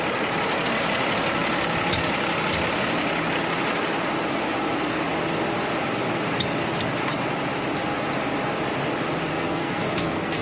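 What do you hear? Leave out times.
Semi truck's diesel engine idling steadily while it warms up and builds air.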